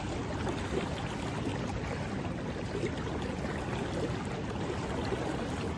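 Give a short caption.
Steady rushing of a fast-flowing river's current.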